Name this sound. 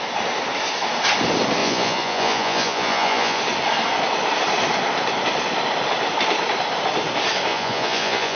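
freight train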